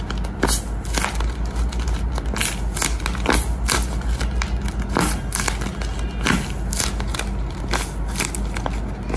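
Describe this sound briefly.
Handmade tape-covered paper squishies being squeezed and kneaded by hand. The paper and tape crinkle constantly.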